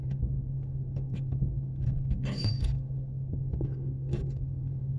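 Hands pressing and smoothing softened Blue Stuff mould putty into a clear plastic frame on a cutting mat: scattered faint clicks, taps and short scratchy rubs, one longer rub about two and a half seconds in. A steady low hum runs underneath.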